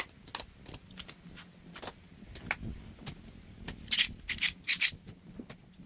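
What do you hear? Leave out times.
Hand tools and metal parts clinking and clicking in scattered strokes.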